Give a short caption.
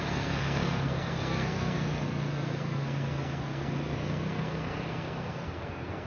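Wind rushing over the microphone of a bicycle-mounted camera riding along a paved path.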